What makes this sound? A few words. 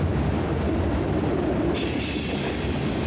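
freight train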